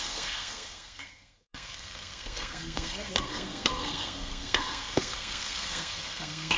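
Blended chilli-tomato sambal paste sizzling in hot oil in a metal wok as a metal spoon stirs it, with sharp clinks of the spoon scraping the pan. The sizzle cuts out abruptly about one and a half seconds in, then resumes.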